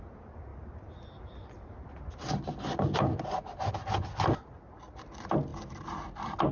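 Chef's knife slicing a green bell pepper on a plastic cutting board: a crisp cut ending in a tap on the board with each stroke. The cuts start about two seconds in, a few in quick succession, then single cuts about a second apart.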